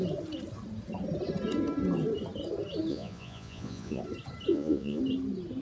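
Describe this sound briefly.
A flock of domestic pigeons cooing continuously, with many coos overlapping. Short, faint, high chirps sound in the background.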